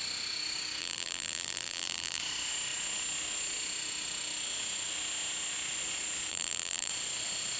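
Esky Belt CPX electric RC helicopter in flight: a loud, steady high-pitched whine from its motor, gears and spinning rotors. Part of the whine dips slightly in pitch and the sound grows a little louder about two and a half seconds in.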